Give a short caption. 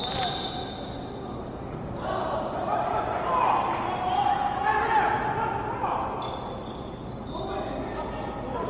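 Basketball game sounds in an echoing gym: a ball bouncing on the hardwood court under a steady hubbub of overlapping voices.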